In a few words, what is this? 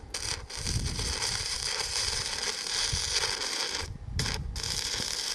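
welding arc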